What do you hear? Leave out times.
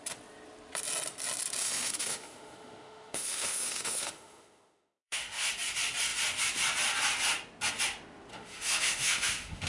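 Metalwork on steel oil drums: a harsh, rasping noise in repeated stretches.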